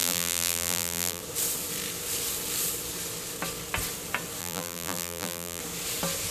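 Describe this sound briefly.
Thick udon noodles sizzling on a flat-top steel griddle while they are tossed and stirred with wooden spoons, with frequent quick taps and scrapes of the wood on the hot metal. A steady hum runs underneath.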